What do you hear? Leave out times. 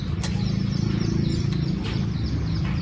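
Eating sounds: chewing, and a fork and spoon clinking and scraping on a metal plate.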